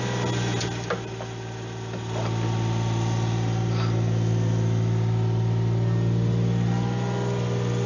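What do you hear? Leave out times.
Mini excavator's diesel engine running steadily while its hydraulics drive the rotor of a bucket separator screening turf and soil.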